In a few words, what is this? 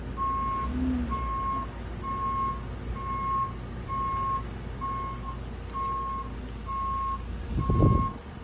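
telehandler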